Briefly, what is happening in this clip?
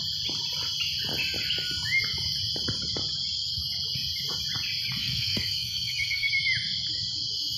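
A steady, high-pitched chorus of insects runs throughout.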